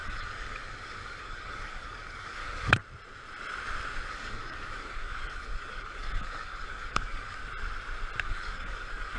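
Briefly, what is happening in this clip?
Whitewater rapids of a high-running creek rushing around a kayak as it runs them, with paddle strokes splashing in the water.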